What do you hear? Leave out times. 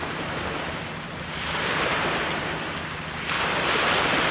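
Small sea waves breaking and washing up a gravel beach.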